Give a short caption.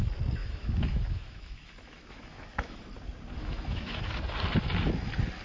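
Wind rushing over the microphone and mountain bike tyres running over a dirt trail, with the bike rattling.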